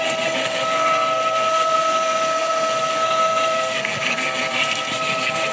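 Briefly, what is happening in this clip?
End mill on a vertical milling machine cutting slots in steel wood-chipper knives: a loud, steady high-pitched whine of the cut over the running machine.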